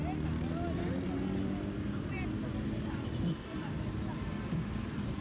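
Roadside street ambience: a steady rumble of motorbike and road traffic, with people talking in the background.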